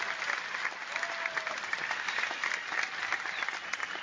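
Large seated audience applauding steadily and loudly, with a few voices calling out over the clapping.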